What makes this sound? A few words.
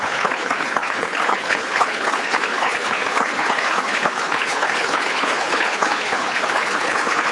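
applause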